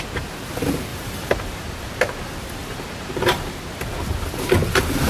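Plastic trim tabs on a Honda Civic steering wheel being pried out with a small pry tool: a scattered series of sharp clicks and small knocks, the loudest about three and a half seconds in.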